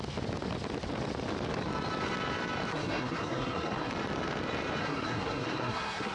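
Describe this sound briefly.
Steady road and wind rumble from a car driving at speed.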